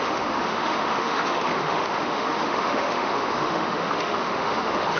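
Flowing river water running steadily past close by, a fast, shallow current rippling over a salmon pool, with faint small ticks.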